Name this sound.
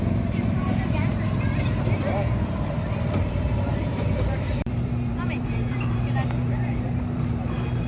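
machinery hum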